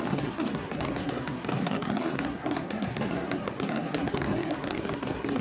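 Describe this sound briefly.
Aerial fireworks shells bursting in a continuous barrage, a dense, unbroken din of bangs and crackles with only a few brief dips in loudness.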